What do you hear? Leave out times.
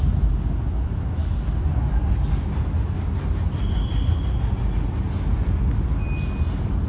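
Mercedes-Benz coach's diesel engine making a deep low rumble as the bus rolls slowly down a ferry's steel ramp, with about five short sharp hisses of air from its air brakes.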